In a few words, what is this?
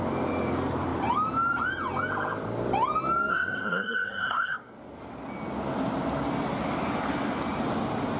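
siren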